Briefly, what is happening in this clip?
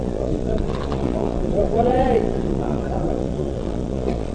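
Distant voices of people talking over a steady background hum of an open-air market, with a few light clicks and clinks of small items being handled.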